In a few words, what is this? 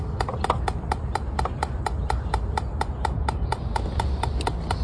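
gas detector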